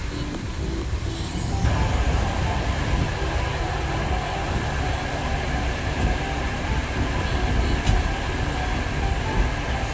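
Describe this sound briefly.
Moving passenger train heard from inside the carriage.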